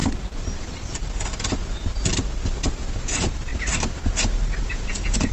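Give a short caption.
A flat stick scraping and tapping on a silicone mould as it spreads wet water-based aluminium casting compound into the cavities, in irregular light clicks and scrapes.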